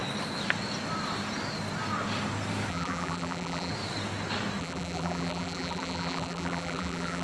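Steady outdoor background hiss with a few faint, short bird chirps, and one sharp click a little under half a second in.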